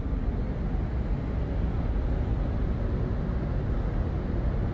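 Steady background noise of a large exhibition hall: an even low rumble with a faint wash of distant, indistinct crowd noise.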